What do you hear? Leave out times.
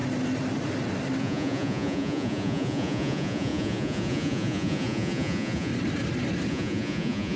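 Freight train wagons rolling past close by, their steel wheels running on the rails with a faint steady whine.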